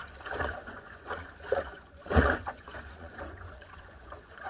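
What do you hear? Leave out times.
Water rushing and slapping against the bow of a small wooden sailing dinghy under way, with irregular louder splashes as it meets the chop, over a fluctuating low rumble.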